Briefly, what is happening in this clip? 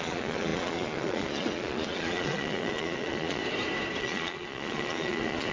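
Metro-North electric commuter train running past at speed: steady rumble and clatter of wheels on the rails, with a thin high squeal from the wheels that comes and goes.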